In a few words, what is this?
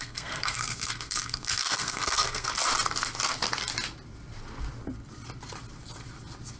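card pack wrapper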